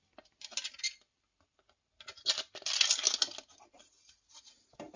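Small plastic parts clicking and scraping as thin plastic locking rods are pressed into the door panel of a plastic model shipping container, with a longer scratchy scrape about two and a half seconds in.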